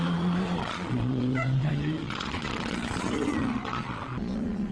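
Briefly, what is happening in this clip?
Mitsubishi Lancer Evolution rally car's turbocharged four-cylinder revving hard as the tyres skid through a corner.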